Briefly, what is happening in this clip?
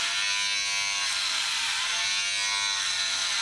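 Handheld electric hair trimmer buzzing steadily as it is run over a man's head, cutting off his hair; its pitch dips slightly a few times as the blades bite into the hair.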